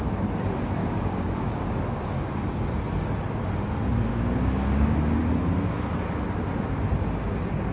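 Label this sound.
traffic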